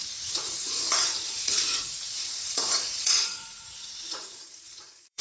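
Chopped onions and tomatoes sizzling in a metal kadai while a metal spatula stirs and scrapes through them over a medium-to-high flame. A single sharp metal clank comes about three seconds in. The sound then fades to a brief silence before the sizzling resumes near the end.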